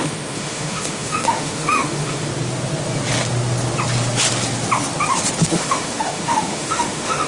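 Brussels Griffon–Shih Tzu–mini poodle mix puppy whimpering while it plays with a bigger dog: many short, faint, high squeaky whines, one after another, with a few soft clicks between them.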